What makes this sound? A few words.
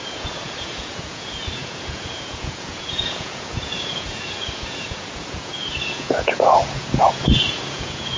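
bird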